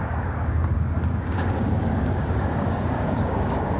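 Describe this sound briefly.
Low, steady rumble of a diesel freight train still far off and approaching, with small birds chirping now and then over it.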